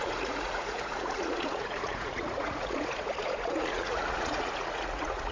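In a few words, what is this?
river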